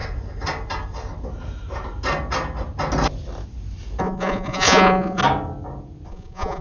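Steel parts of a Morso mitre guillotine's base linkage being handled and fitted by hand: light metal clicks and knocks throughout, with one loud ringing metal clank about four and a half seconds in.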